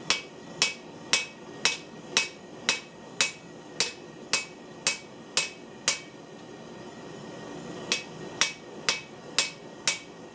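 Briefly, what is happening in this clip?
Rounding hammer forging a red-hot bar of tough medium-high carbon steel on the anvil.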